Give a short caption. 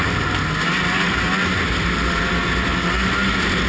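Ski-Doo MX Z 700 snowmobile's two-stroke engine pulling away and accelerating, its pitch rising and falling several times with the throttle.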